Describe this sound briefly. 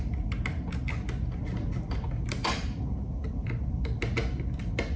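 Light clicks and taps of a screwdriver and wire being worked at a plastic lamp-holder terminal block.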